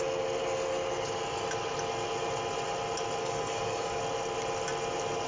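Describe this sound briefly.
Metal lathe taking a heavy roughing cut in 1045 steel, about 3/8 inch deep at 10 thou per revolution: a steady cutting hum and hiss, with scattered sharp ticks from hot chips flying off the tool.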